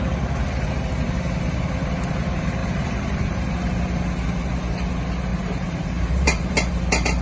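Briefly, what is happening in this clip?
Heavy truck's diesel engine running steadily at low revs.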